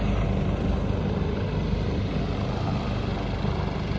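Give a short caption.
Boat engine running under way, a steady low rumble mixed with wind and water noise.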